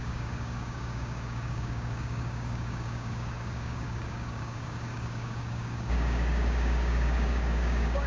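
Heavy truck's diesel engine running steadily as it slowly tows a load, a low even hum. About six seconds in, the sound switches abruptly to a louder, deeper steady rumble.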